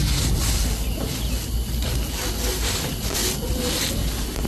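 Black plastic shade netting rustling and swishing in short bursts as it is pulled and smoothed over a frame, with a sharp click near the end.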